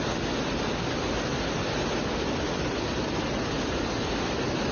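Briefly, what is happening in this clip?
Waterfall rushing steadily as it plunges into a pool.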